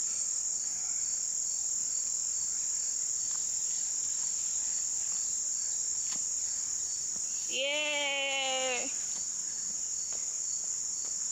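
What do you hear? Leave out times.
Insect chorus: a steady, high-pitched buzzing trill.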